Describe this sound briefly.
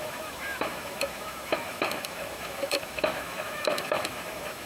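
Aerial fireworks bursting in a quick, irregular series of sharp bangs and pops, several at a time in places. Crowd voices run underneath.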